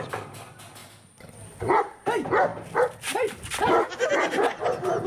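A dog barking repeatedly behind a gate, about two to three barks a second, starting about two seconds in. Just before it, a knock on the metal gate.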